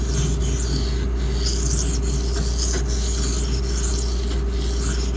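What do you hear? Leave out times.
A 1095 carbon-steel Barlow pocketknife blade being stroked back and forth across a Shapton Glass whetstone, a gritty rasping with each pass, repeated strokes broken by short pauses, as the edge bevel is ground.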